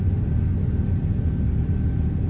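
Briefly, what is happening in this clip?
Cabin noise inside a Boeing 787-9 climbing after takeoff: a steady low rumble of engines and airflow.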